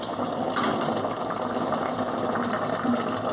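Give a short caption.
Food sizzling as it fries in a pan.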